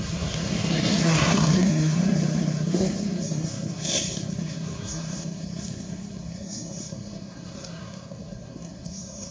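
A motor vehicle engine running with a steady low hum, loudest about one and a half seconds in and then slowly fading away as it passes. Short high chirps come through in the second half.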